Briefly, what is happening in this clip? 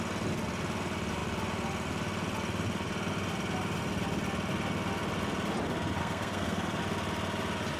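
Small engine of a Chinese mini excavator running steadily as the machine drives forward on its rubber tracks.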